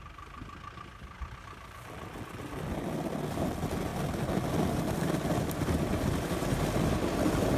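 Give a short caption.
GAZ-66 off-road truck driving through shallow water and broken ice, engine running under load with heavy splashing and slush.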